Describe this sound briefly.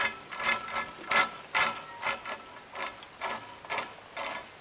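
Mechanical ratchet-like clicking from the zipline test rig.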